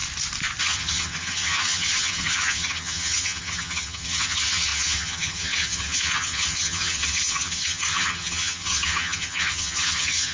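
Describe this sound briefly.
Bonfire of old house timbers and wooden boards burning, the wood crackling and popping in quick irregular snaps over a steady low rumble.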